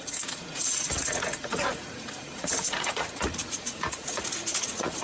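A freshly caught small blue catfish being handled on the boat with its hook and line: a quick run of light clicks and rattles in the first second or so, then scattered single knocks.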